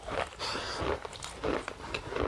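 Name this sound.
chewing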